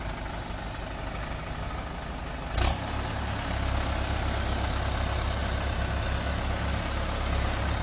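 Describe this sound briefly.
Mahindra 585 DI tractor's diesel engine running under load in mud, revved up in surges.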